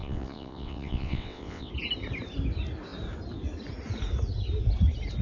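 Small birds chirping and twittering in short, repeated calls, over a low rumble.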